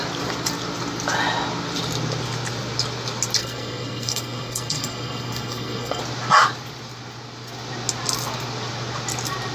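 A dog barks once, a single short bark about six and a half seconds in. Under it are small clicks and crackles of eggshells being peeled by hand, and a steady low hum.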